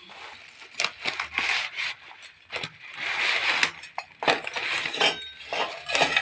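Dry wheat vermicelli being snapped and crumbled by hand into a stainless steel bowl: irregular crackling snaps, with broken strands clinking on the steel and the plastic packet rustling.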